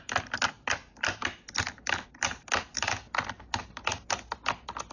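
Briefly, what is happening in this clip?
Plastic makeup tubes and lip-gloss bottles clicking and tapping against clear acrylic drawer-organizer bins as they are set in one by one.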